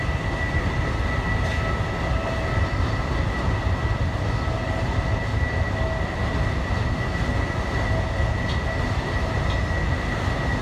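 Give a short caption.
Amtrak Northeast Regional passenger train running at speed, heard from inside its rear car: a steady, heavy rumble of wheels on rail with a constant high-pitched whine over it and a few faint clicks.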